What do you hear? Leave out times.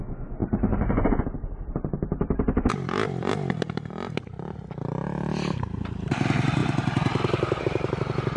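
A KTM SX-F 250's single-cylinder four-stroke engine, fitted with an Akrapovič exhaust, revving up and down as the dirt bike is ridden, in several shots joined by abrupt cuts.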